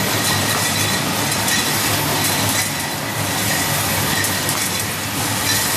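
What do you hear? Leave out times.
WA Flex 514 case-packing line for wine bottles running: a steady mechanical clatter of conveyors, belts and moving parts, with rapid clicking over a low hum.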